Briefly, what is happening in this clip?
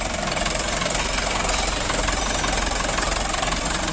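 The concrete mixer pump's engine running steadily.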